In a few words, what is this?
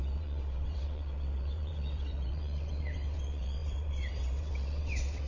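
bird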